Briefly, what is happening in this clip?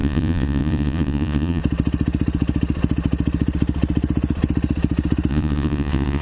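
2009 Yamaha YZ450F's 450 cc single-cylinder four-stroke engine running steadily at low revs.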